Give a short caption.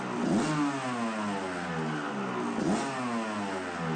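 1999 Honda CR125's single-cylinder two-stroke engine running with the throttle blipped over and over, each rev rising sharply and dying back.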